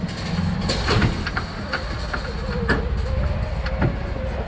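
2022 Polaris Ranger XP1000 Northstar UTV's twin-cylinder engine running slowly as the UTV creeps up onto a wooden trailer deck. Irregular knocks and clunks from the tires and trailer boards come every half second or so, with a brief whine about midway.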